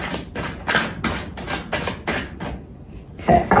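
A deck of tarot cards being shuffled hand over hand, the cards slapping and sliding in quick, even strokes about four a second, which stop about three seconds in.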